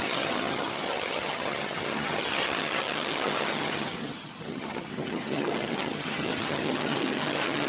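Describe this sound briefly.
Small waves breaking and washing up a sandy shore.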